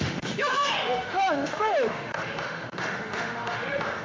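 A few table tennis ball hits, then loud excited shouting by players from about half a second to two seconds in, rising and falling in pitch, as the point is won, in a large hall.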